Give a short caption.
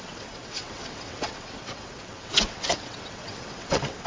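A few faint, scattered clicks and knocks, about nine in all and unevenly spaced.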